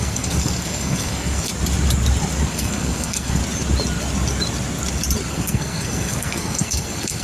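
Wood campfire crackling, with scattered sharp pops and clicks over a low steady rumble.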